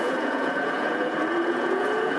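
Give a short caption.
Karosa B931E city bus under way, heard from on board.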